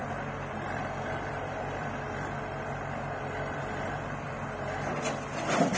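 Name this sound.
tractor engine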